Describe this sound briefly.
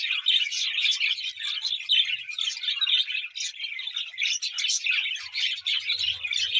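A flock of budgerigars chattering and chirping in a dense, continuous stream of short high calls.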